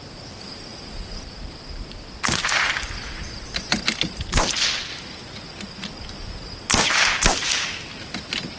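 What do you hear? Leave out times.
Shots from two .22 LR bolt-action rifles, a Savage B22 Precision and a Vudoo V22, fired at irregular intervals.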